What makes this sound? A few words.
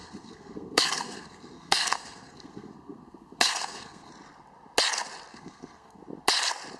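rifle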